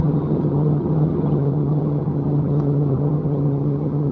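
Steady low road and tyre rumble inside the cabin of a Renault Zoé electric car driving at about 60 km/h, with no engine note.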